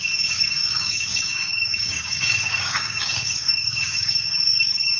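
Insects droning in a steady high-pitched chorus that holds unbroken, with no clear calls standing out.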